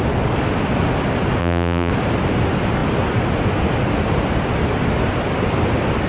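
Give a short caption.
Waterfall rushing: a steady, unbroken wash of falling water.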